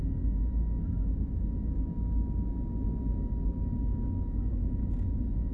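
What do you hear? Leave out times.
Inside the cabin of an Airbus A321neo accelerating down the runway: its CFM LEAP-1A engines at high thrust give a loud, steady low rumble with a thin steady whine above it.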